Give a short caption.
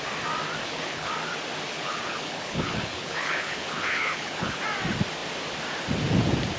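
Steady outdoor hiss.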